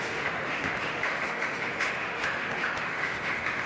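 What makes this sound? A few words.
crowd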